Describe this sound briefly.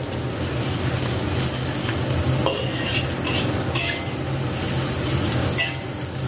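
Shallots and garlic sizzling in hot oil in a wok while a spatula stirs them, with frequent scrapes and clinks of the spatula against the wok.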